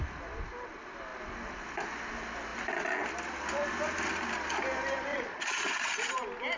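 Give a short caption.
Hydraulic trolley jack being pumped to lift a car stuck in a hole.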